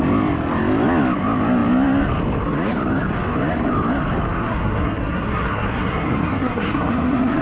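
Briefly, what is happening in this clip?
Yamaha YZ250 two-stroke motocross engine heard on board while riding, revving up and dropping back over and over as the throttle is opened and closed around the track.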